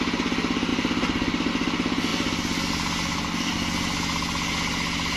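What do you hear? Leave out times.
Engine-driven circular sawmill running steadily, its large blade ripping lengthwise through a kantil (white champaca) log, the hiss of the cut coming and going several times over the engine's steady hum.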